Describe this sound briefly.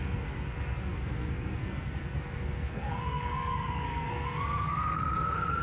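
Ambulance siren starting up in wail mode.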